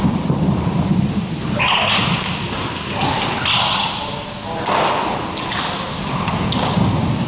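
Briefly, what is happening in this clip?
A horse's hooves thudding on the sand floor of an indoor arena as it canters loose, with occasional faint voices.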